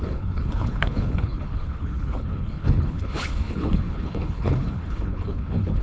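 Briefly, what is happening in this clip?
Wind buffeting the microphone over water slapping against a small boat's hull, with scattered sharp clicks and knocks.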